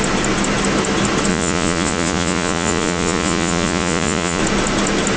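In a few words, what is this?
pocket watch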